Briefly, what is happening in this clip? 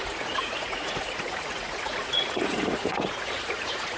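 Shallow rocky stream trickling, with splashes and sharp knocks as hands work among the stones in the water.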